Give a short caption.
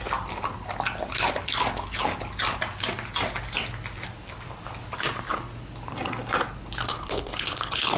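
A dog crunching and chewing dry spiral pasta snacks, with many crisp crunches coming in quick, irregular bursts.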